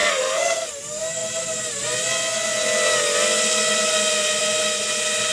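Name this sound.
drone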